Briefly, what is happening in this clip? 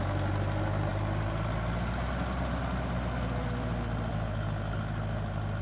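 Farmtrac 6055 tractor's diesel engine running steadily under load as it drives a rotavator through wet paddy soil.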